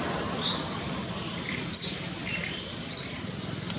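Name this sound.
bird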